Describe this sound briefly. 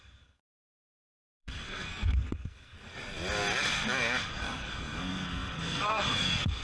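Helmet-camera sound in three short clips cut apart by silence: low rumbling buffeting and knocks on the microphone, with a man's muffled voice over it.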